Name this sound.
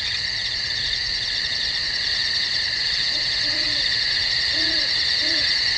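insects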